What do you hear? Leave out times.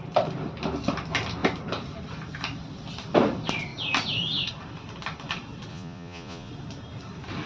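Spatula knocking and scraping in a wok while frying, in scattered irregular clicks and knocks.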